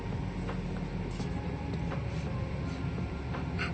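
Car driving along a city road, heard from inside the cabin: a steady low rumble of engine and road noise, with a few faint ticks.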